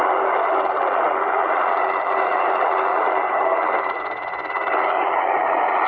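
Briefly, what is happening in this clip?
The Chinese Firedrake jammer on 9970 kHz, received on an XHDATA D-219 shortwave radio and heard through its speaker: a harsh wash of noisy, distorted signal with steady whistling tones, swelling and dipping in strength a few times.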